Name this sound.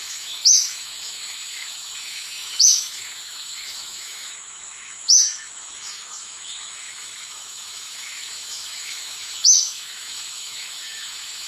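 bird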